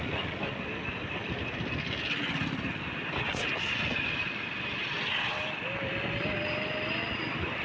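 Wind rushing over the microphone while riding a motorbike along a road, with the engine running steadily underneath.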